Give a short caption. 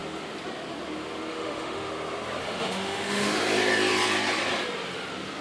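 Street traffic: a motor vehicle drives past.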